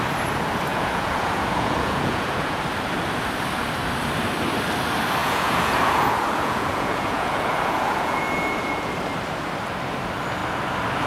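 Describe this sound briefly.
City road traffic: cars and vans driving past on a multi-lane street, a steady hum of tyres and engines that swells several times as vehicles pass close.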